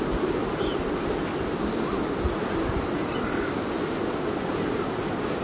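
Insects droning in a steady high buzz that dips briefly about every two seconds.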